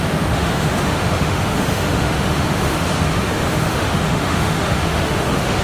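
Mesh-belt veneer dryer running: its air-circulation fans and drives make a constant low hum under a steady rush of air.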